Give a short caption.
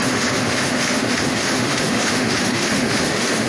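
Bluecrest Rival mail inserter running at production speed: a steady mechanical hum with a rapid, even clacking from its feeders, gripper arms and transport.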